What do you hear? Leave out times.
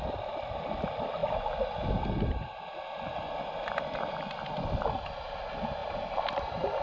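Muffled underwater sound from a submerged GoPro Hero 7: a steady watery hiss with low rumbling surges as water moves around the camera, loudest a few times, and scattered faint clicks.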